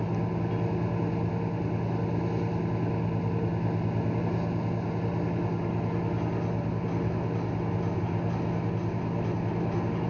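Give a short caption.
Moomba XLV wakesurf boat's inboard engine running steadily under way, a constant low hum over the rushing wash of the wake.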